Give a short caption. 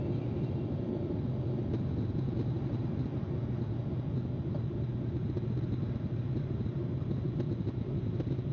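Steady low rumble that holds at the same level throughout, with no distinct events standing out.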